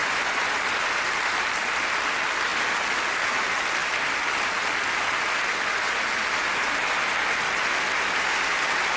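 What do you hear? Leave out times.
A large concert-hall audience applauding steadily, a dense unbroken patter of many hands clapping.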